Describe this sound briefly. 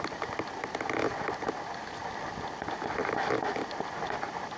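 Small stream trickling over rocks as a steady rush, with irregular sharp clicks and crackles on top.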